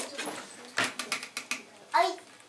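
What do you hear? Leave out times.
Quick scraping and clicking of a small stirrer against a plastic candy-kit tray as foaming powder is mixed into water.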